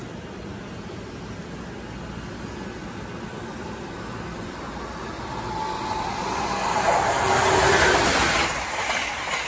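Amtrak passenger train passing close on the near track. A steady low rumble builds to its loudest about seven and a half seconds in as the train rushes by, and near the end come rapid clicks of wheels over the rail joints.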